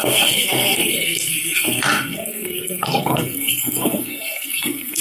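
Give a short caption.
Metal perforated spoon scraping and knocking against an aluminium kadai as sliced onions with green chillies and crushed ginger-garlic are stirred while frying, with a steady sizzling hiss under the scrapes.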